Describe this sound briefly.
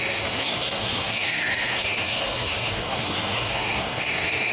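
Forest ambience.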